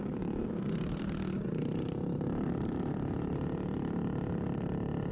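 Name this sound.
go-kart engine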